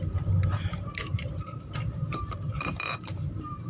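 Light clicks and taps of a hand tool and fingers working at a TV circuit board as a diode is pulled out, the loudest cluster of clicks about three seconds in, over a steady low hum.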